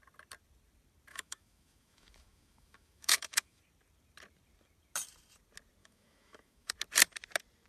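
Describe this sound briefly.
Bolt-action 8mm Mauser rifle being reloaded from a stripper clip: a series of metallic clicks and clacks as cartridges are pushed into the magazine and the bolt is worked.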